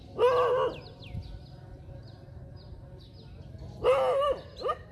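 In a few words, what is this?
dog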